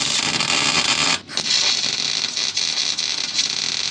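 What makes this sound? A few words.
welder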